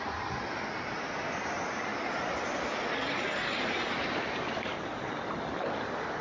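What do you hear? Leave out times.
Small sea waves washing in over the sand in the shallows.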